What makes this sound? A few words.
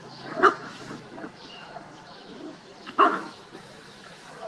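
dog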